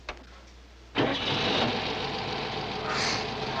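Volkswagen Beetle's air-cooled flat-four engine starts suddenly about a second in and then runs steadily. The long-abandoned car fires up at once.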